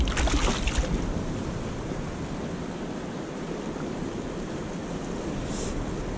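Sea surf washing over shore rocks, with wind buffeting the microphone. There is a brief louder burst of noise about half a second in.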